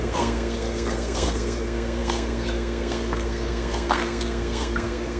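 Dog paddling across a swimming pool: soft splashes and lapping water, over a steady low hum.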